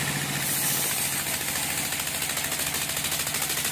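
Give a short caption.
Band sawmill running and cutting lengthwise through a large log: a steady low machine drone with the blade's hiss through the wood.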